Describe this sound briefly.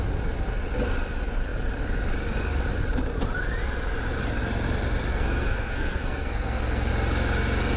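Harley-Davidson Pan America's V-twin engine running steadily while riding on the road, heard together with wind and road noise. The engine note shifts several times as the speed changes.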